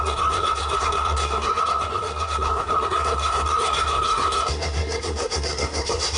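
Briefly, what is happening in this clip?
Hand filing steel: a needle file rasping back and forth in the tang slot of a steel knife guard held in a vise.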